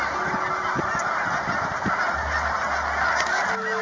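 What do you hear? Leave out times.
A large flock of Canada geese honking, a steady dense chorus of many overlapping calls.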